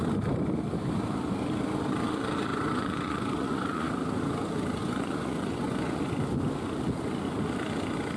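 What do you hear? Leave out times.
Wooden fishing boat's engine running steadily under power through the surf, mixed with wind buffeting the microphone and the wash of waves.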